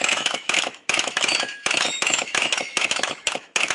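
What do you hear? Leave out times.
Several handguns firing rapid, overlapping shots at steel plate targets, with many hits ringing the steel.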